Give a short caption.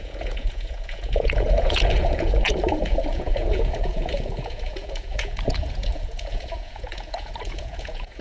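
Underwater water noise picked up by a submerged camera.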